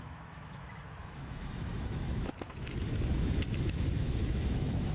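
Junkers Ju 52/3m's three radial engines droning on the landing approach, growing louder about two seconds in, joined by a low rumble and rushing noise as the aircraft comes down onto the runway.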